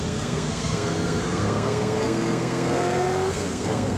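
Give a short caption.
Race car's 5.3-litre GM LS V8 (LM7) running hard under heavy wind rush at the roof.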